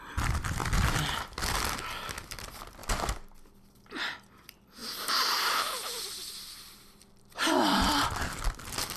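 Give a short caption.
A man gasping and breathing out hard in a series of separate bursts between mouthfuls, with chewing.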